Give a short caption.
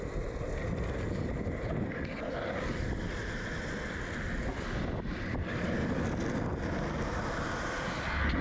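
Wind rushing over the microphone, mixed with urethane longboard wheels rolling on asphalt, during a fast downhill skateboard run.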